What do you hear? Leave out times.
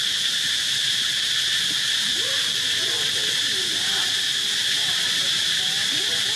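Steady, high-pitched chorus of insects droning without a break. A few faint, short rising calls sound now and then beneath it.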